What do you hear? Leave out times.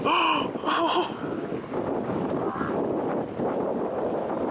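Thick, continuous rumble and clatter of a Cape buffalo herd stampeding across dry, dusty ground.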